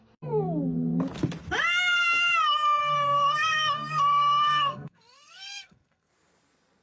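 A cat yowling: a short falling cry, then one long wavering yowl of about three seconds, then a brief rising-and-falling cry. The cat is angry, squaring off against another cat.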